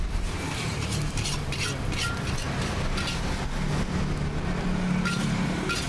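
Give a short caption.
Steady low rumble of passing road traffic.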